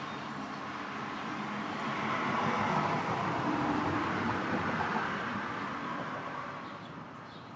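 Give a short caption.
Road traffic: a vehicle passing.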